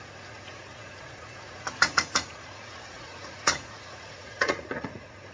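A wooden spatula knocking sharply against a nonstick frying pan, four quick knocks and then one more. A metal-rimmed glass lid then clatters as it is set down on the pan. A steady low hum lies underneath.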